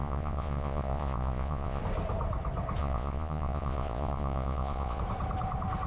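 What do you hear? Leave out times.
Boat engine running steadily at an even speed, with no change in pace.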